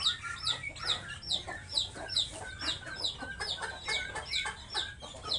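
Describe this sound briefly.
Chickens.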